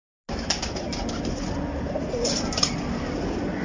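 Tippler pigeons faintly cooing, with a few sharp clicks, the loudest about three seconds in; the sound begins about half a second in.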